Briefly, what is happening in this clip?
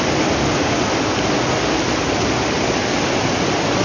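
Fast-flowing mountain river rushing over boulders and rocks: a steady, unbroken water noise.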